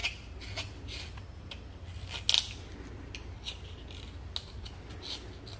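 Carving knife paring thin shavings from a wooden bird blank while roughing out its rounded shape: short slicing cuts about two a second, one louder near the middle.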